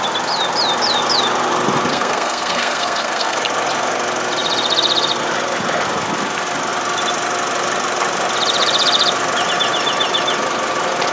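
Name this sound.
birds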